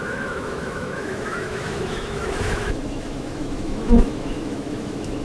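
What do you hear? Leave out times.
Many honeybees buzzing at a feral colony in a tree trunk.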